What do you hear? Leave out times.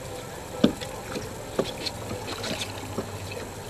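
Water slapping and sloshing against a boat hull.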